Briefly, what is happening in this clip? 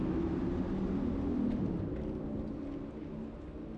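City street ambience.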